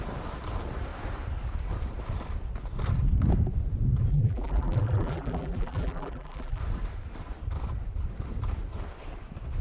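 Wind rushing and buffeting over a skier's action-camera microphone during a fast descent on snow, with the hiss of skis sliding through the snow; the rush is strongest about three to five seconds in.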